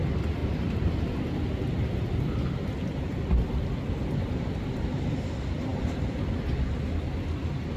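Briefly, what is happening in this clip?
Storm wind buffeting the microphone in gusts, a steady low rumble, with rain.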